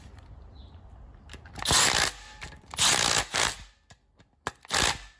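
Four short bursts of mechanical clatter from hand work on the timing-chain end of an engine. The first and loudest comes about two seconds in, two more close together come about a second later, and the last comes near the end.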